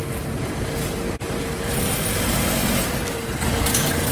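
Car engine running at low speed as a hatchback pulls slowly away, with a steady low rumble and faint street noise.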